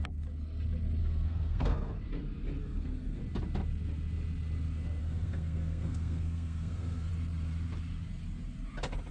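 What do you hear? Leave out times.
Tractor diesel engine running steadily, heard from inside the cab.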